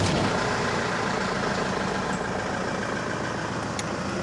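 Camper van's 3-litre common-rail diesel engine idling steadily just after starting, a little louder for the first half second before settling. A RaceChip tuning box has just been fitted, and the engine runs without knocking.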